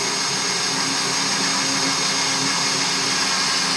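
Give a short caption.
Electric blender running steadily, its motor whirring with a constant hum and high whine as it blends a thick wet paste in the clear jar.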